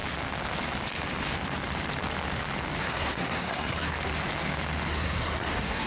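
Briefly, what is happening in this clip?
Steady rain falling on wet paving, an even hiss.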